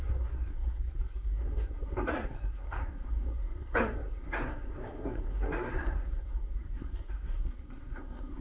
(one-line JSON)
{"title": "Utena, Lithuania, fragment of fence", "date": "2018-12-15 15:10:00", "description": "contact mis on a fragment of metallic fence...windless day...", "latitude": "55.48", "longitude": "25.57", "altitude": "113", "timezone": "Europe/Vilnius"}